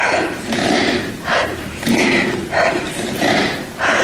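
A woman's faint, quick breathing under exertion while holding a plank: about six short breaths in four seconds, evenly spaced.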